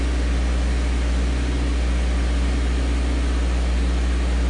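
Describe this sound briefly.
Car engine idling steadily, heard from inside the cabin: a constant low hum that does not change.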